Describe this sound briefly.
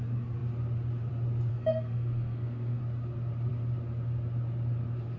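ThyssenKrupp-modernized elevator car travelling downward with a steady low hum.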